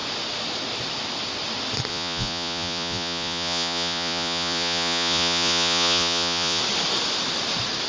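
Steady rushing noise that swells slightly midway, with two short knocks about one and a half seconds in.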